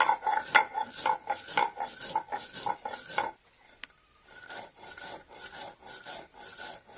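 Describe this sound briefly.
A stone grinding slab and cylindrical hand stone (shil-nora) grinding spices into a paste.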